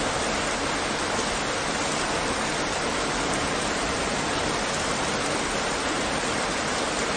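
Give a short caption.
Steady rain, an even, unchanging hiss with no single drops standing out.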